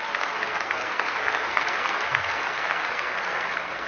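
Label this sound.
crowd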